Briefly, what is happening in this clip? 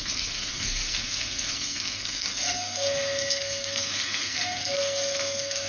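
Sausages sizzling in bacon fat in a frying pan: a steady, quiet frying hiss.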